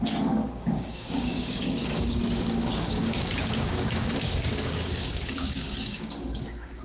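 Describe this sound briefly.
Kitchen tap running onto a mango held under it in a stainless steel sink, the water splashing off the fruit and the steel as it is rubbed clean.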